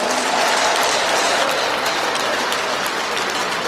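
Audience applauding: a steady patter of many hands clapping that tapers slightly near the end.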